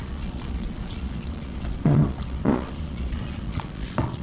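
Slotted spatula stirring a thick sauce in a frying pan, with four short knocks of the spatula against the pan, the loudest about two seconds in.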